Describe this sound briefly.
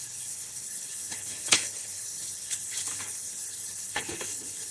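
Fresh green beans snapped by hand.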